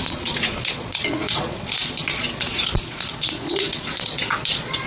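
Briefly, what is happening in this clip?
Whole cumin seeds crackling in hot ghee in a kadai, irregular sharp pops as the tempering fries.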